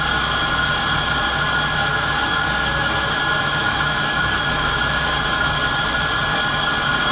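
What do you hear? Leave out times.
Santoker Q5 coffee roaster running mid-roast: a steady mechanical whir with a constant high-pitched whine and a low hum underneath.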